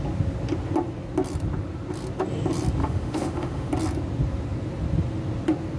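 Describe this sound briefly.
Ratchet wrench working the bolts of a Land Cruiser GRJ200's automatic transmission oil pan, giving irregular metallic clicks and clinks.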